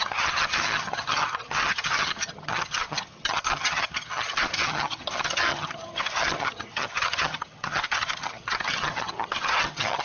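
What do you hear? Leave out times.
Two cleavers chopping and crunching through spit-roasted pig with crisp crackling skin on a metal sheet pan: a dense, irregular run of crunches, cracks and knocks.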